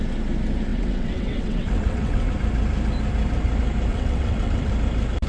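Toyota Fortuner's engine idling, heard from inside the cabin as a steady low rumble that grows a little stronger about one and a half seconds in.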